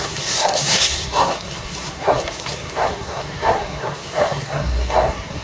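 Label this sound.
dog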